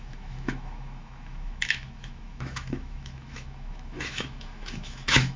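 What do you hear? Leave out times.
Cardboard packaging being opened and handled: flaps pulled back and the inner box slid out, with scattered clicks and taps and a few short scraping, tearing bursts of cardboard on cardboard.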